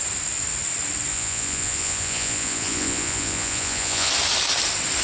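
A steady, high-pitched insect drone, with a brief crackling rustle of dry palm fronds about four and a half seconds in.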